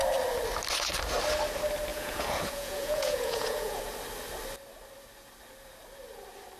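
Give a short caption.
A long, drawn-out howling tone that rises, holds and falls away in pitch, in several overlapping calls.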